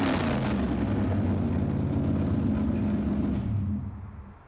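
Gasser hot rod's engine running loud and steady, with a slight rev near the start, then fading out about four seconds in.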